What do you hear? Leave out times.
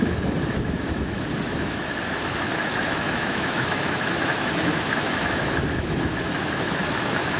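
Heavy rain falling steadily during a thunderstorm.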